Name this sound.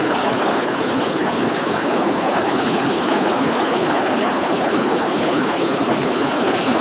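ocean surf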